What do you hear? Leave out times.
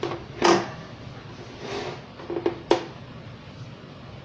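Plastic push-down vegetable chopper clicking and knocking as she handles it and presses peeled potatoes through its blade grid to cut finger chips.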